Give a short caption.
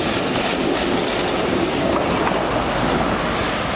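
Vintage tram rolling along street track.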